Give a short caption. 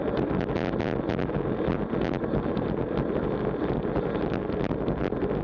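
Wind buffeting the microphone of a camera riding on a moving road bike, a steady rumbling roar of wind and road noise.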